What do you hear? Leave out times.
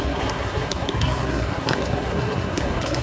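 Steady low rumble of a vehicle in motion, with wind and road noise on the microphone and scattered light clicks and knocks.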